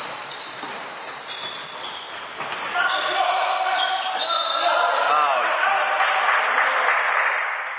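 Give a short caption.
A basketball bouncing on a hardwood gym floor, each knock echoing in a large, nearly empty hall.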